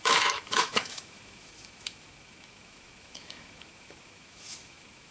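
Small plastic RC car suspension parts clicking and knocking together as they are handled, a quick run of clicks in the first second, then a few faint ticks.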